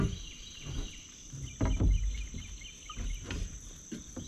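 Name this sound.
kayak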